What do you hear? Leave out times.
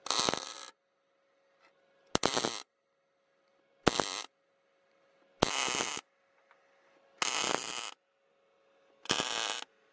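MIG welder laying a series of short tack welds on sheet steel.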